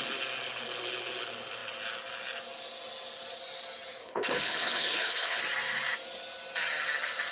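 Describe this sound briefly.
Small pen-style electric rotary tool running with a steady whine while its bit grinds holes through air-dry clay. The grinding comes and goes in short irregular spells as the bit is pressed in and lifted.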